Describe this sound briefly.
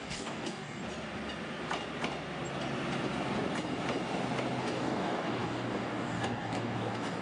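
Two coupled Class 221 Super Voyager diesel-electric units departing under power and passing close by. Their underfloor diesel engines run steadily, and the wheels click repeatedly over the pointwork.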